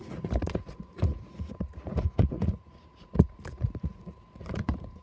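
Irregular low thumps and rumbles on the microphone, starting suddenly and going on in uneven knocks, with a faint steady high tone underneath.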